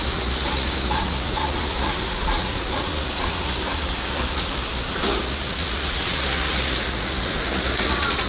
Heping Rd., Minxiong Township - Outside the station
Outside the station, The sound of the kitchen, Dog barking, Traffic sound